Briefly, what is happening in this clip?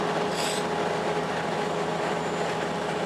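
Steady interior drone of a 2002 Blue Bird CS transit bus at cruising speed, with its Cummins ISL9 diesel and road noise heard from inside the cabin. A steady whine runs through it, and there are three brief hisses.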